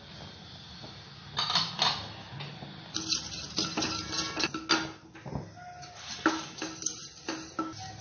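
Wooden spatula scraping and tapping against a metal kadai as it stirs cumin seeds being dry-roasted, in irregular strokes that begin about one and a half seconds in.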